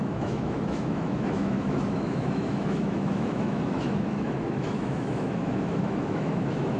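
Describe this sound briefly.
New York City subway trains running on the tracks in an underground station: a loud, steady din of steel wheels on rail, with a few brief high wheel squeals.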